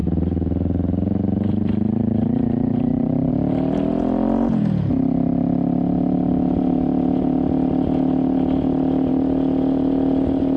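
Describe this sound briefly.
Kawasaki Ninja 400's parallel-twin engine under way.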